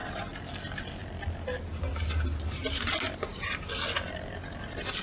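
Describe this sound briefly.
Paper plates being handled on a table: pulled apart from a stack and slid and set down, giving an irregular string of short scrapes, rustles and taps.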